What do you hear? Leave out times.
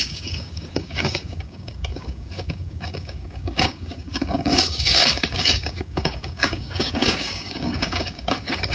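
Plastic wrap and cardboard of a Mystery Minis blind box crinkling and rustling in the hands as the box is unwrapped and opened. The sound comes in irregular spells with sharp little clicks and crackles, with quieter pauses between.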